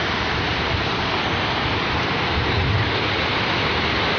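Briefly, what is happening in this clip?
River water pouring over a low dam, a steady rushing whitewater roar.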